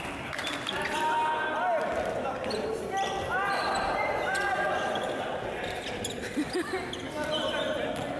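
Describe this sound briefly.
Several players calling out and chatting across a reverberant gym hall, with a volleyball being struck and bouncing on the hardwood floor now and then.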